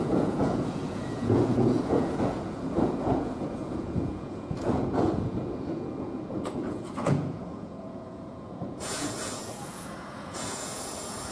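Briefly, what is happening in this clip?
Railway noise at a platform beside a standing Kintetsu 22000 series ACE limited express.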